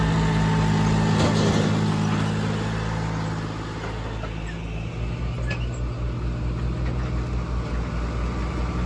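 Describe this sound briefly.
John Deere 5050 D tractor's diesel engine working hard under load, pulling a loaded trolley through mud.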